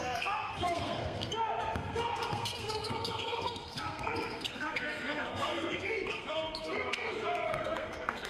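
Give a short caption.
Basketball players calling out to each other during a scrimmage, with the ball bouncing on the hardwood court in sharp, repeated thuds.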